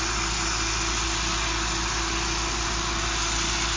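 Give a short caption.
Heavy construction machinery running steadily: a continuous engine drone with a steady hum, with no pauses or changes in load.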